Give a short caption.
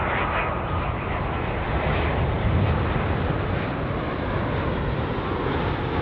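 Jet airliner's engines passing low overhead on approach to land, a loud, steady jet noise.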